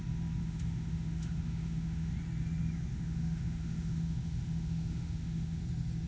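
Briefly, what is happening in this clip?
Steady low machine hum inside an enclosed Ferris wheel gondola as the wheel turns, with a faint thin high tone held above it.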